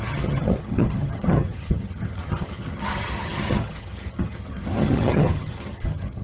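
Plastic wrapping rustling and crinkling as plastic-wrapped treadmill parts are handled in a cardboard shipping box, with a few dull knocks of parts and cardboard, the loudest about five seconds in.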